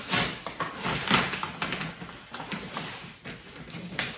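Irregular rustling, scraping and soft knocks of a large gift box being handled and opened by hand.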